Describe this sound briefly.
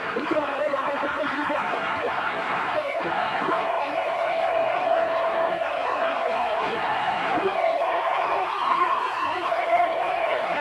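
Spanish-language football commentator's goal call: a few excited words.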